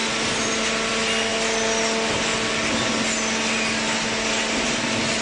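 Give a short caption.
Industrial machinery running steadily in a baling workshop: a constant mechanical noise with a steady hum of several tones that swells and fades a little at times.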